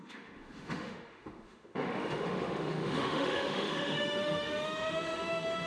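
A few faint knocks, then a Toyota forklift running; about a second later its hydraulic lift starts a high whine that rises briefly and holds steady as it raises a snowmobile on a pallet.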